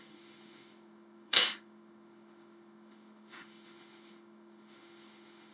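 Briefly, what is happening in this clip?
Soft pastel chalk rubbing on cardboard in short, faint, scratchy strokes over a steady low electrical hum, with two sharp clicks.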